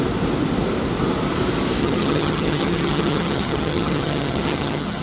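New York City subway train moving along a station platform: a steady, low rushing noise of the train running on the rails.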